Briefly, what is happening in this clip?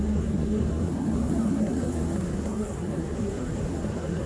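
2017 Bobcat skid-steer loader's diesel engine idling steadily.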